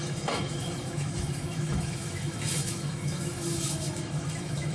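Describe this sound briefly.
Sharp clinks of kitchenware.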